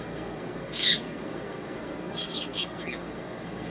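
Young toco toucan calling: one short harsh call about a second in, then a quick cluster of shorter calls a little before the three-second mark.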